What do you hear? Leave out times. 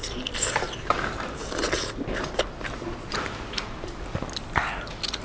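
Close-up eating sounds: chewing and biting braised meat, with irregular short clicks, alongside plastic-gloved hands pulling the meat apart.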